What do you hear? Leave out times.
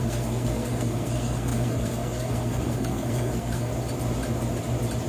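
Sessions electric clock running after a phenolic gear replacement: its motor gives a steady low hum, with light, regular ticking from the gear train.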